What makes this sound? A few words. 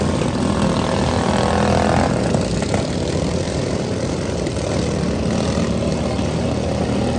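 lawn mower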